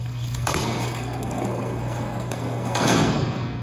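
A small plastic toy skateboard with one-piece trucks is set down hard on concrete about a second in, then its wheels roll over the floor, the rolling noise swelling near the end; a second sharp knock comes right at the end.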